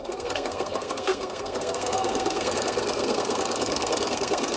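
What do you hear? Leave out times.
A few light clicks.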